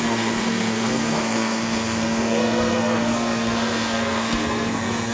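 Radio-controlled Cessna model airplane's engine and propeller running at a steady pitch while it taxis.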